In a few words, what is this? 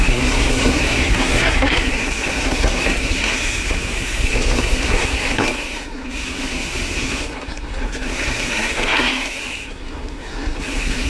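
mountain bike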